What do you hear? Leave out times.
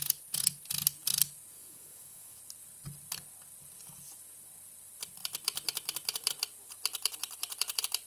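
Aperture ring of a Hoya HMC 70–150 mm f/3.8 zoom lens clicking through its click stops in three spells of quick clicks.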